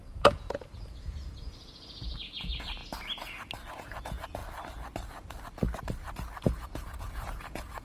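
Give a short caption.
A wooden stick stirring pancake batter in a metal camping pot.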